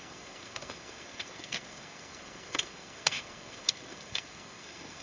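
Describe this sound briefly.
Irregular light clicks and taps of tweezers and a precision screwdriver handling tiny screws in an open MacBook Pro, about a dozen.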